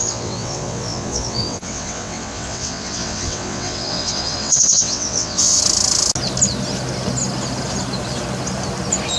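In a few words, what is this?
songbird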